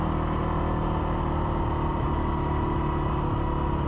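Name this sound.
ATV engine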